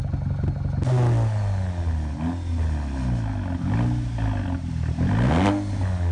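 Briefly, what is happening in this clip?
Exhaust of a Mk6 Volkswagen Jetta GLI's turbocharged four-cylinder (Gen3 engine with IS20 turbo) through a 3-inch catted downpipe and hollowed-out muffler. It first accelerates past with its pitch rising and falling.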